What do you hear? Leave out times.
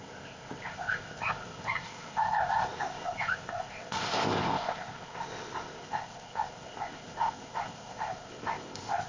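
Podenco hounds giving tongue in quick runs of short, pitched yelps while trailing a rabbit through thick cover.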